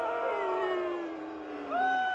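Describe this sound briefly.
Ballpark public-address announcer introducing a batter, the drawn-out words echoing around the stadium.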